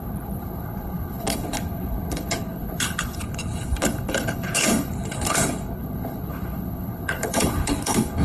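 Sony TC-RX55 cassette deck being loaded by hand: a series of plastic clicks and clacks as the cassette door opens, the tape is pushed in and the door is shut, with two louder clacks about halfway through. Near the end comes a quick run of clicks as the buttons are pressed and the transport engages for play.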